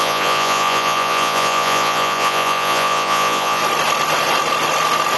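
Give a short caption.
Borewell drilling rig running steadily: constant engine noise with a steady high whine over it and no change throughout.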